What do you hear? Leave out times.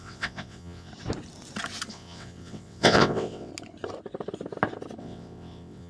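Handling noises from a plastic wheelchair footrest being worked on by hand: scattered clicks and knocks, and a metal tool scraping and prying at the metal sleeve in its hinge socket.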